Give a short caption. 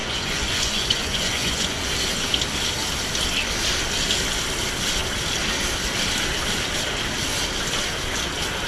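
A grooming-tub hand sprayer hisses steadily as it rinses a wet dog's coat.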